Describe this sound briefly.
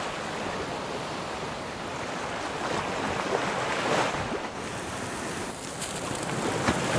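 Ocean surf.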